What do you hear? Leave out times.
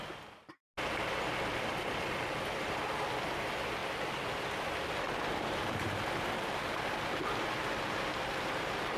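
Steady rainfall, an even hiss with a few faint drip-like ticks.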